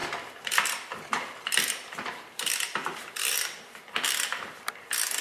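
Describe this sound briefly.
Socket wrench on a rust-seized Allis-Chalmers wheel eccentric pin, rotated back and forth in its cast housing.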